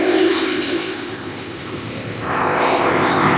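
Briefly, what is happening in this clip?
Several sports-car engines running at speed as a group of cars drives past on a race track, their engine notes overlapping.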